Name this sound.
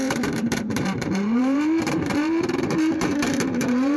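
car engine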